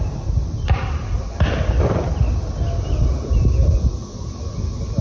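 Two sharp reports of distant musket gunfire, about half a second in and again under a second later, each trailing off in a short echo.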